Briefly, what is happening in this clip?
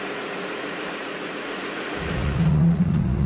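Fishing tug's engine running steadily with water noise alongside the hull.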